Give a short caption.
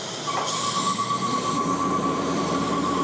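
Heavy truck machinery running with a steady mechanical noise.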